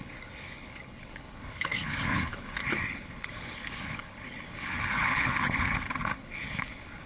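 Handling noises on a plastic kayak as a fish is taken with a lip grip and lifted from the water: rustling and bumps, with two sharp clicks about three and a half and five and a half seconds in.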